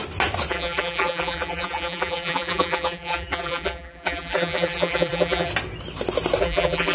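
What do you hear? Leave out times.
A teaspoon rubbing bicarbonate of soda through a small mesh sieve: a fast, continuous scratchy rasping.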